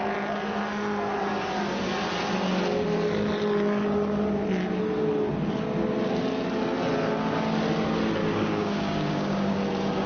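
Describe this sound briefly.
A field of four-cylinder ministock race cars running laps on a dirt oval. Several engines overlap, their pitch rising and falling as the cars accelerate and lift through the turns, with no break in the noise.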